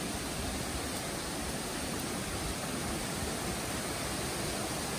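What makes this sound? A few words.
creek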